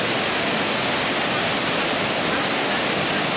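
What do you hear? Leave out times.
Waterfall pouring into a plunge pool: a steady, unbroken rush of falling water.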